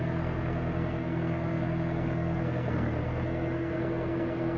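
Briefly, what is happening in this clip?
International 125E crawler loader's engine idling steadily.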